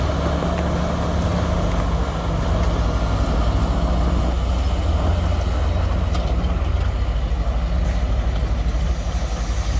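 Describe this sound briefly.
Heavy diesel earthmoving machinery, dump trucks and bulldozers, running steadily under load.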